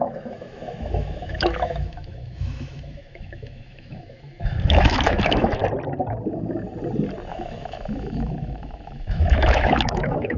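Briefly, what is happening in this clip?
Scuba diver breathing underwater through a regulator.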